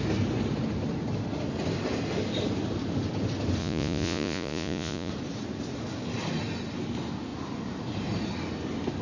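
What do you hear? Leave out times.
Double-stack intermodal freight train rolling past: a steady rumble of steel wheels on rail, with runs of rapid clacking as the wheelsets cross rail joints.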